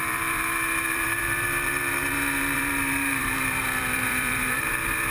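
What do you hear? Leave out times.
Kawasaki Ninja 650R's parallel-twin engine at race pace, heard from a camera on the bike.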